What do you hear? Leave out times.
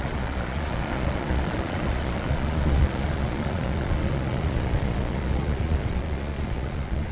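Sea surf breaking and washing up on a rocky shore in a continuous wash.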